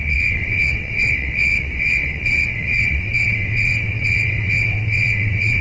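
Steady cricket-like chirping: a high-pitched chirp repeating evenly about twice a second, over a faint low hum.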